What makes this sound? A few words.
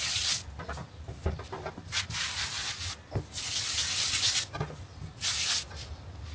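hand rubbing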